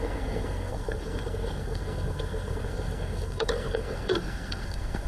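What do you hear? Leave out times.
A hand dipping into a bait bucket of live shrimp in water.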